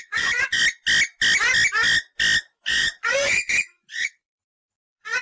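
Swamphen (mandar biru) breeding-season lure call: a quick run of loud calls, about two a second, that breaks off about four seconds in, followed by a couple of short calls near the end.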